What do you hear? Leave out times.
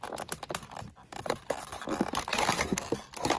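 Fingers picking, scratching and tearing at the clear plastic packaging of an amiibo box: irregular crinkles, clicks and scrapes.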